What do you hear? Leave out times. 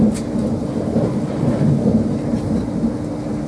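Cabin noise inside an LNER Azuma Class 801 electric train at speed: a steady low rumble of wheels on rail under a constant hum, swelling louder a few times as it runs over the track.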